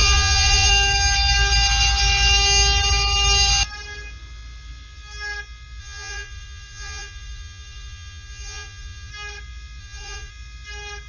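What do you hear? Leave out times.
Electric rotary carving handpiece running at high speed with a steady whine as its bit grinds the wood of a small carved lure.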